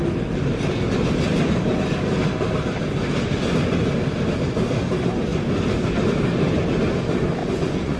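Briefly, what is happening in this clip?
BNSF iron-ore cars rolling steadily past, their wheels clattering over the rails.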